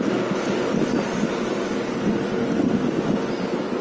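Steady background noise with no speech.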